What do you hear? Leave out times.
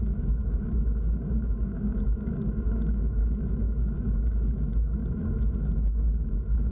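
Loud, steady rumble of wind buffeting a moving camera's microphone, mixed with road noise, its loudness fluttering rapidly.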